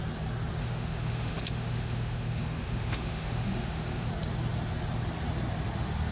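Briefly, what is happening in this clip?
A steady low engine drone runs throughout.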